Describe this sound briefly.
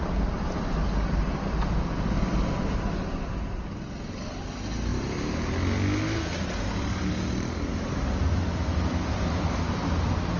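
City street traffic: a steady low rumble of car engines and tyres.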